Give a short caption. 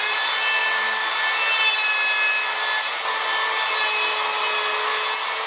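Ryobi handheld router running at full speed while cutting away the background wood of a carved sign: a steady high whine that wavers slightly in pitch as the bit bites in.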